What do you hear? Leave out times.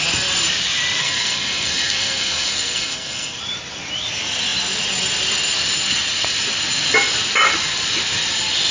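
Outdoor garden ambience.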